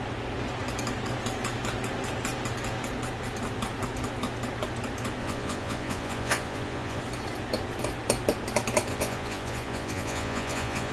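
A spoon stirring a thick mayonnaise dressing in a small bowl: rapid small clicks and scrapes of the spoon against the bowl's side, with a few louder knocks about seven and a half to eight and a half seconds in. A kitchen fan hums steadily underneath.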